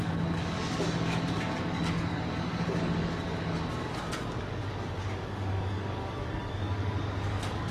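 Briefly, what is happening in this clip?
A pair of EMD SD40-2 diesel locomotives hauling a heavy freight train up a grade, heard as a continuous low engine drone, while the tank cars crawl past at a walking pace on the edge of stalling. A thin steady high whine runs through it, with a few scattered clanks from the cars.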